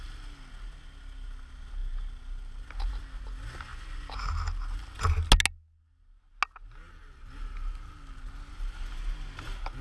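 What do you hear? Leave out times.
Polaris Pro RMK two-stroke snowmobile engine revving hard under load on a steep powder climb.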